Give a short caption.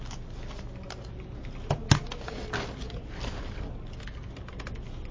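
Computer keyboard typing in short, scattered runs of key clicks.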